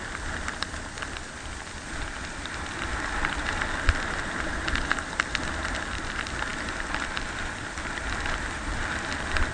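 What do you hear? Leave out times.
A snowboard sliding down a snowy slope: a steady hiss and scrape of the board over the snow, with a low rumble and scattered small clicks and knocks.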